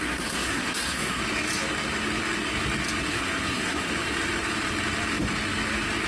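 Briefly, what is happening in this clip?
Steady hum of idling engines and traffic with a constant low drone. A few light metal clinks from steel tins and lids handled on a steel counter.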